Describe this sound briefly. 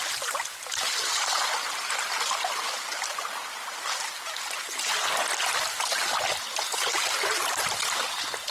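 Kayak paddle strokes in calm water.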